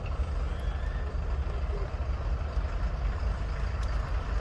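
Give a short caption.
Diesel multiple unit's engines running steadily, a low rumble with no change in pace.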